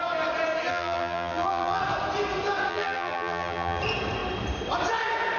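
Futsal game sound in a large, echoing sports hall: a ball thudding on the wooden court, with players' voices calling out.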